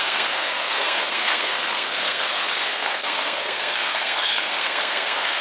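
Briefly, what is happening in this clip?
Hail falling steadily on a tiled courtyard floor: a dense, even hiss of countless small impacts.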